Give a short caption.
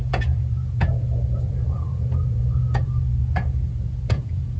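Aluminium extension ladder knocking and clanking as it is raised against the house and climbed.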